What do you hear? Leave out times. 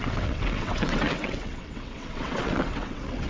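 Mountain bike being ridden down a dirt trail, heard through an action camera's microphone: steady wind rumble with tyre noise and frequent knocks and rattles from the bike over the ground.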